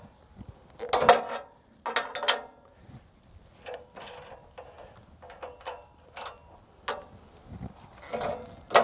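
Galvanized steel ramp-mounting brackets and clamp hardware being handled and lifted off: a series of irregular metal clanks and clicks with short ringing, the loudest about a second in and near the end.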